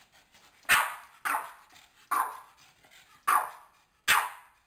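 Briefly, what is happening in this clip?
Boston terrier barking: about a dozen short, sharp barks, singly and in quick pairs.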